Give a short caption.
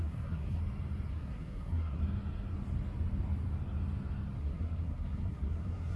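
Steady low drone of jet engines and rushing air heard inside an airliner cabin during the descent to land.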